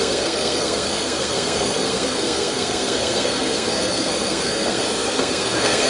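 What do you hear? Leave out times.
High-velocity pet dryer blower switching on and running with a steady noise of rushing air.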